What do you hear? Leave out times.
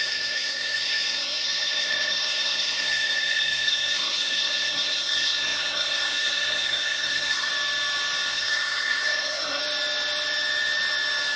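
Twin 3 kW spindles of a double-head CNC router running at speed and cutting MDF: a steady high whine over the hiss of the cut.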